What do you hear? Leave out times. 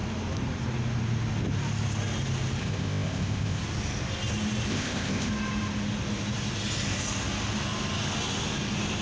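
Steady engine and road noise of a vehicle driving through city traffic, heard from on board, with a constant low engine hum.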